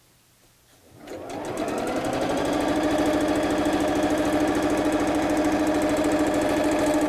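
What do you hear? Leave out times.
Electric domestic sewing machine stitching down the centre of a zip tape through cotton fabric.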